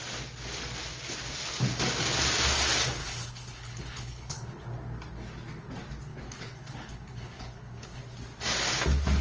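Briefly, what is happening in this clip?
Thin plastic bags rustling and crinkling in irregular bursts as fruit is pulled out of them, with a few dull knocks of fruit and trays set down on a table.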